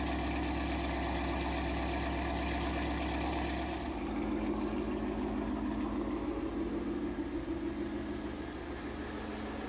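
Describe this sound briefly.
Ford Mustang GT's 5.0-litre V8, breathing through headers and a Corsa Xtreme double X-pipe exhaust, starts up and idles loudly.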